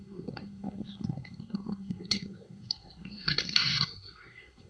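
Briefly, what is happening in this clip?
Hands handling a plastic motorcycle headlight visor shell and its mounting bolts.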